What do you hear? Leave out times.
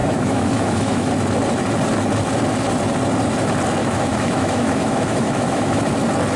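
Drag-racing motorcycle engines running loud and steady at high revs.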